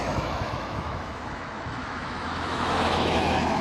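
Road traffic: a car passing close by, its tyre and engine noise building to a peak about three and a half seconds in, then easing.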